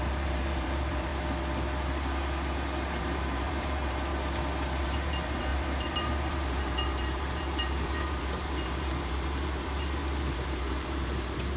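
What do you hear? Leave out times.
Miniature ride-on train running steadily with a low engine hum.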